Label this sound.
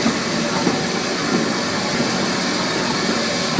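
diesel locomotive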